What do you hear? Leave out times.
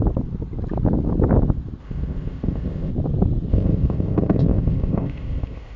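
Wind buffeting the microphone in irregular gusts: a low rumble that rises and falls.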